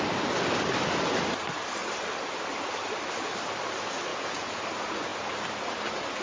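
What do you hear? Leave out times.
Small mountain stream.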